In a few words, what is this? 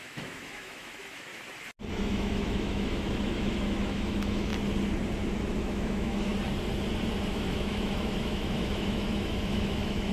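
ferry engine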